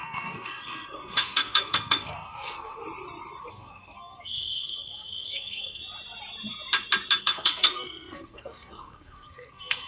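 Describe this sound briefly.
Steel masher clanking against the iron dosa griddle as the topping is chopped and mashed, in two quick runs of about six metal taps each.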